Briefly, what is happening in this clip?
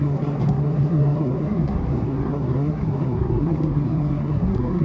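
Cabin noise of an Airbus A319 taxiing after landing: a steady rumble from its jet engines at idle.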